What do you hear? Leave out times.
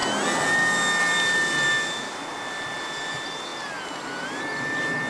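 Electric motor and propeller of a Durafly Slow Poke RC model plane in flight: a steady whine over a rushing sound.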